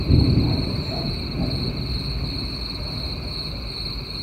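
The tail of a thunder rumble dying away over the first second or so, leaving a low, steady background rumble. Crickets trill steadily and high throughout.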